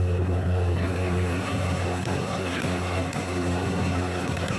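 2008 DoALL C916M horizontal band saw running with its coolant on: a steady low hum under a hiss, with several light clicks in the second half.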